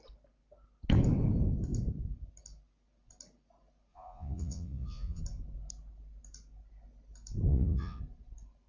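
Computer mouse clicking: a dozen or more short, sharp clicks scattered unevenly, as chart drawing tools are selected and placed. A few softer, duller noises lasting about a second each fall in between.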